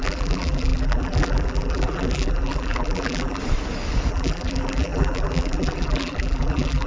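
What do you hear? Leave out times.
Wind rushing over the camera microphone of a mountain biker riding downhill, with continuous tyre rumble and occasional knocks and rattles from the bike on a rough trail.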